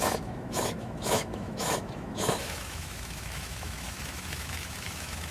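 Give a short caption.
A hotpot simmering on a kerosene heater: a steady sizzling hiss.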